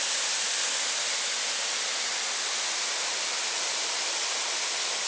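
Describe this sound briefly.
Waterfall pouring down rock faces: a steady, unbroken rush of falling water.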